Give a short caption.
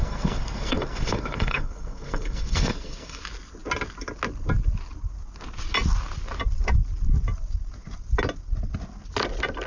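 Hollow concrete blocks and rocks being handled and set, giving irregular sharp knocks and clicks of stone on concrete.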